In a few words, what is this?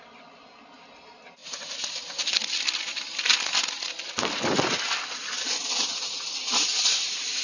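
paper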